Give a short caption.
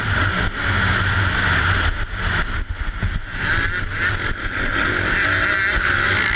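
250cc four-stroke motocross bike engine, heard from the rider's helmet, revving hard and backing off again and again as it is ridden around a dirt track, with a few brief throttle chops.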